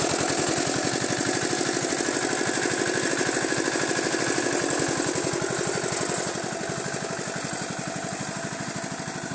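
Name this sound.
tractor engine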